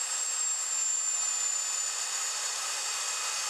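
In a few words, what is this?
jet engine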